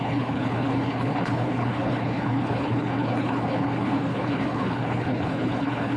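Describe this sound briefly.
Steady hum and whoosh of a kitchen fan, with a few light clicks and taps from the knife and butter.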